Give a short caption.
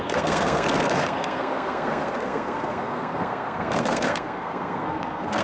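Street traffic heard from a moving e-bike: a steady rush of wind and road noise, broken by several short clatters.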